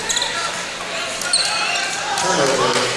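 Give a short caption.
Basketball arena ambience during a stoppage in play: a low murmur of crowd noise with faint voices.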